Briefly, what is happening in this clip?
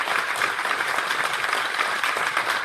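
A congregation applauding: many people clapping together in a dense, steady round.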